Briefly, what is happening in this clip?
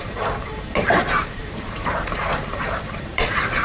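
Wooden spoon stirring a thick peanut sauce in a non-stick pot, with irregular scrapes and knocks against the pot's sides. Underneath, the sauce sizzles faintly on high heat.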